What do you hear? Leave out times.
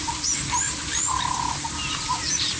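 Wild birds calling in chorus.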